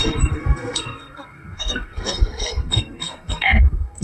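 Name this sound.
metal parts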